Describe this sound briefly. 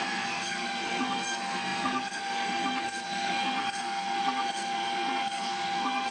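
LPKF 93s PCB milling machine drilling 0.9 mm holes in a circuit board: its spindle at about 52,000 rpm gives a steady high whine over the hum of the dust suction.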